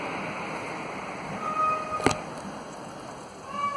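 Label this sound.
ceiling fan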